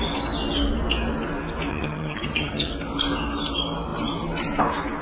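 People eating rice and curry with their hands: quiet chewing and mouth sounds, with small sharp clicks of fingers working rice on steel plates.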